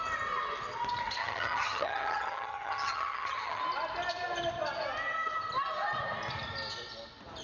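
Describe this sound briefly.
Basketball game on a hardwood court: a ball bouncing and many short knocks of play, with players' and spectators' voices calling out, echoing in a large sports hall.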